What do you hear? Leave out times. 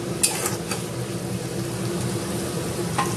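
Metal spatula stirring and scraping water lily stems and peanuts frying in oil in a kadai, with light sizzling and a few sharp scrapes and knocks against the pan, over a steady low hum.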